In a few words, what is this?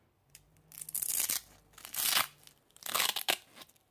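velcro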